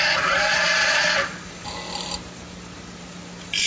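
Small hobby electric motors on an Arduino motor-shield test rig, running steadily with a faint mechanical sound and a light tone. The sound stops about one and a half seconds in, and after a near-silent gap a higher-pitched motor sound starts just before the end.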